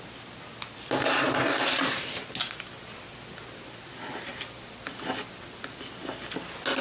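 Stamping polish scraped across a metal nail-stamping plate, a rasp about a second long, followed by light clicks and taps of handling. Near the end comes a short sharp rub as the clear jelly stamper is pressed onto the plate to pick up the image.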